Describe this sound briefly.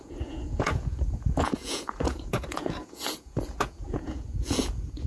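Footsteps crunching on a rocky dirt trail: irregular scuffs and clicks, over a low, uneven rumble of wind on the microphone.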